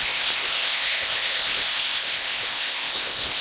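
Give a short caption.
Hail and heavy rain falling steadily in a thunderstorm: a dense, even hiss of hailstones and raindrops pelting down.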